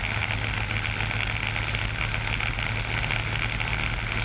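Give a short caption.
Single-cylinder four-stroke Briggs & Stratton Animal kart engine running hard at racing speed, heard on board the kart.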